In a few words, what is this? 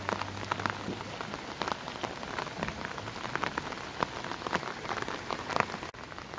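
rain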